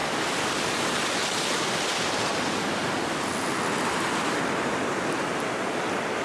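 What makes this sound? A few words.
surf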